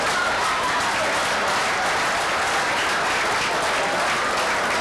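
Audience laughing and applauding, a steady wash of clapping with laughter mixed in.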